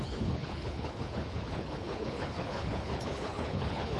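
Paddle steamer under way: its steam engine and paddle wheels running steadily.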